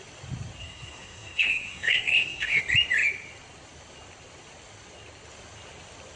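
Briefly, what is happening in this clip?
Red-billed leiothrix (Pekin robin) singing.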